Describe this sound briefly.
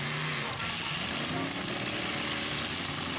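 Several demolition derby cars' engines running hard, their pitch climbing and falling in long sweeps over and over as the cars accelerate, spin and reverse on the dirt.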